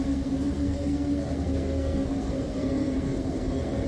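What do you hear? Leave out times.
A steady low rumble with a droning hum that drifts slightly in pitch: a motor running.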